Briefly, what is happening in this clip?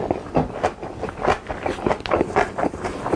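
Close-miked eating: wet chewing, crunching and mouth smacking as large lettuce-wrapped bites of meat and rice are chewed. It comes as a dense, irregular run of crunches and clicks.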